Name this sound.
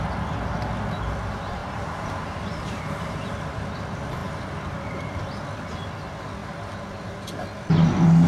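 background noise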